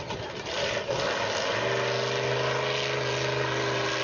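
Monster truck engine running as the truck drives on sand, settling into a steady drone about two seconds in.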